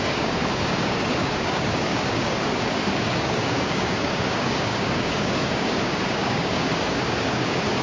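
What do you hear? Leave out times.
Jog Falls, a tall waterfall on the Sharavathi River.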